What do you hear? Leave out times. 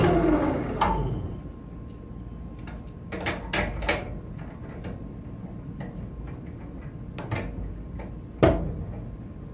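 Scattered clicks and knocks of a bark-edged log section being handled and fitted onto a wood lathe that is not running.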